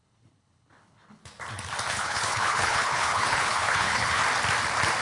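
Audience applause: quiet at first, then clapping breaks out about one and a half seconds in, swells within half a second and holds steady.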